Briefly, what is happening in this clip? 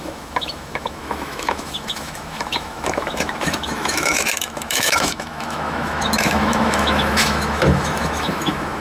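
Grey partridge chicks peeping and the hen clucking, over many small clicks and scratches of pecking in the grit floor.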